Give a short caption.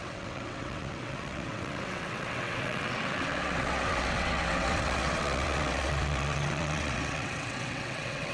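Trucks driving past on the road.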